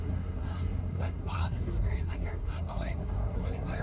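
Steady low drone of a BMW M850i convertible cruising at about 55 mph with the top down: its turbocharged V8 and road noise, heard from inside the cabin, with a voice talking over it.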